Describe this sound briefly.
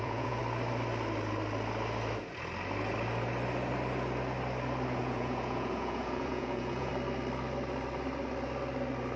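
Engine idling steadily with a low, even hum.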